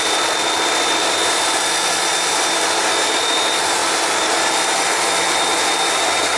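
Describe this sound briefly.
Rockwell 7-1/4-inch circular saw cutting through plywood, the motor running steadily with a high whine over the noise of the blade in the wood.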